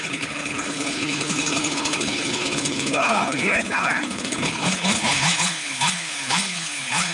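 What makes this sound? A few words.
RC car engine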